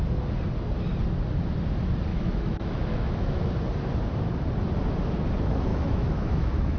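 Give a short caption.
Steady wind buffeting the microphone, with a low rumble, over small sea waves washing and breaking against the rocks of a jetty.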